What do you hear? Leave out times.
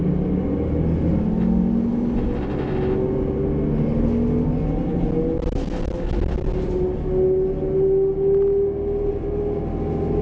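Heard from inside the cabin, a New Flyer D40LF bus's Cummins ISL diesel engine runs steadily at idle.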